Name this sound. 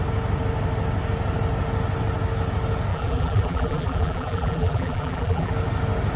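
landslide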